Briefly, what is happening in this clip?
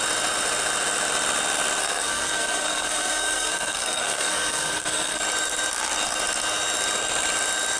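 Electric hand mixer running steadily, its two beaters whipping cream in a stainless steel saucepan. Louder rattling and scraping of the beaters against the pan comes and goes several times.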